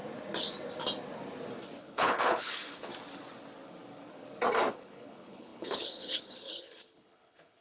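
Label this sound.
ladle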